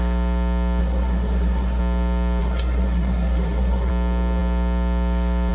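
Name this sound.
applause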